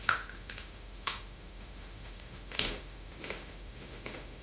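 Crisp, hard egg crackers being bitten and chewed: three sharp crunches in the first three seconds, then fainter little crunches and ticks. Faint overall.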